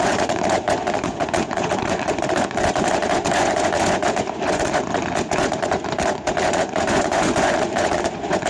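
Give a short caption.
Aerial fireworks display.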